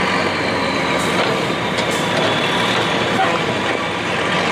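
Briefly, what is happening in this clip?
Engine of a self-propelled bale stacker truck running steadily as it picks up and stacks hay bales.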